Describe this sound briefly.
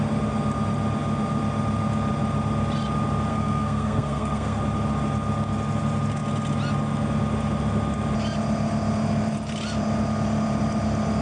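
Steady drone of the sailboat's engine running at a constant speed.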